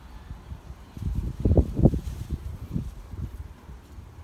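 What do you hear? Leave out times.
Gusts of wind buffeting an outdoor microphone as low rumbling.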